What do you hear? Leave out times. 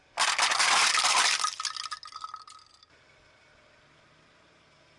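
Car tyre rolling over and crushing plastic toys.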